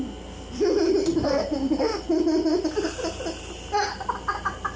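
A young girl giggling and laughing in short bursts while whipped cream is sprayed into her mouth, starting about a second in, with another quick run of laughs near the end.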